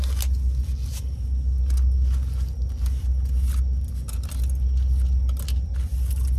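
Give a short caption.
A steady low rumble throughout.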